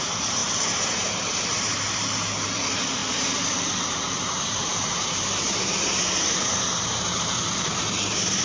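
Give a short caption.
A loud, steady engine drone: a low hum that wavers slightly in pitch over a wide rush of noise.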